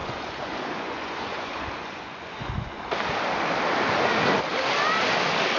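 Small sea waves washing up onto a sandy beach, a continuous rush that steps up louder about halfway through. A few short bird calls sound over the surf near the end.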